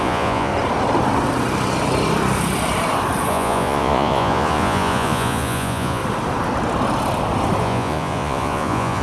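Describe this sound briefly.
Roadside town traffic: cars, motorcycle taxis and trucks driving past on a paved road, a continuous mix of engine and tyre noise that swells and eases as vehicles pass close.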